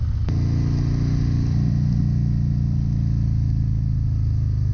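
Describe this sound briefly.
Harley-Davidson CVO ST's V-twin engine running under way, heard loud and steady, its note shifting up and down several times through the ride.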